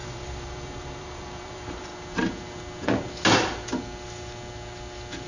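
Small metal parts of an automatic transmission valve body being handled and set down on its aluminium plates: a few sharp clicks and taps about two to three and a half seconds in, the loudest a single knock about three seconds in, over a low steady hum.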